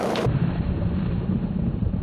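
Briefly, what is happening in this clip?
Skateboard wheels rolling over brick paving and asphalt with a steady rumble, broken by several sharp clacks of the board popping and landing during tricks. The sound changes abruptly a few times as one clip cuts to the next.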